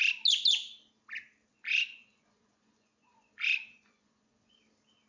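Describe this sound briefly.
Asian pied starling (jalak suren) calling loudly and shrilly.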